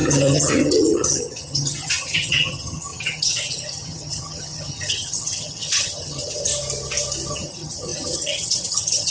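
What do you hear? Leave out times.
Flour-coated fish fillets frying in hot oil: a low, steady sizzle with frequent small pops and crackles.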